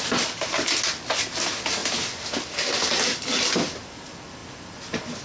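Foam packing sheets and cardboard being handled and shifted inside a shipping box: a busy run of short scrapes, rustles and taps for about four seconds, then quieter, with two sharp clicks near the end.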